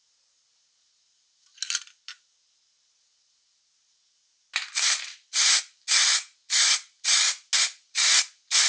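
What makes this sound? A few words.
spray paint can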